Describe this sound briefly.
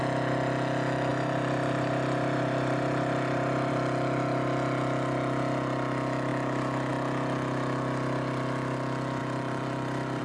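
Oliver 1900 FWA tractor's GM 4-53 supercharged four-cylinder two-stroke diesel running loud and steady under load while pulling a disc harrow.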